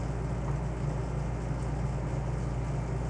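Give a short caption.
Steady low hum with an even hiss over it, unchanging throughout, with no distinct events.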